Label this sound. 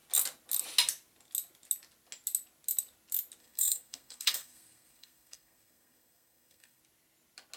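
ratchet wrench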